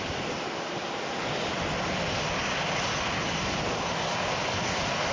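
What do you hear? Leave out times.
Airbus A320-214's twin CFM56-5B turbofan engines at taxi power.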